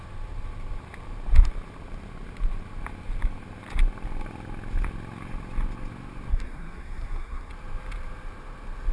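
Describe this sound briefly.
Leaves, stems and twigs of dense undergrowth rustling and brushing against a person pushing through it, with irregular knocks and thumps of handling and footsteps, a few of them much louder.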